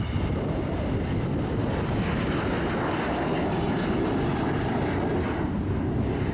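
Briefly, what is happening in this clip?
Jet airliner passing by.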